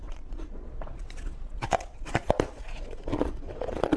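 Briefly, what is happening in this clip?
Ice dusted with matcha powder being bitten and chewed close to the microphone: a dense, continuous run of sharp cracks and crunches, over a low steady hum.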